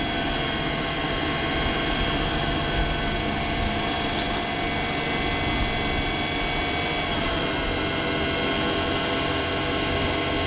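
Air-driven pump of a pneumatic-hydraulic jack under a railcar running: a steady whine of several tones. It spins up at the start, steps slightly lower about seven seconds in, and winds down falling in pitch near the end.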